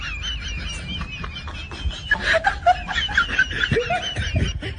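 High-pitched laughter in quick, wavering bursts.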